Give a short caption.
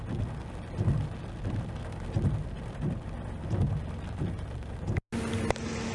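Steady rain.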